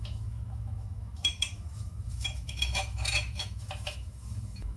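Small steel parts clicking and clinking as the hold-down pins and springs are fitted to the handbrake shoes and back plate of a Land Rover Defender's drum parking brake. There are a few taps about one and a half seconds in, then a busier run of clinks around three seconds, over a steady low hum.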